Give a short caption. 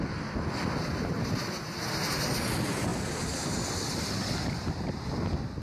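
Twin-engine jet airliner passing low overhead on landing approach.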